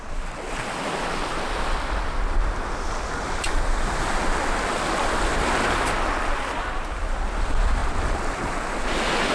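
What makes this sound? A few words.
waves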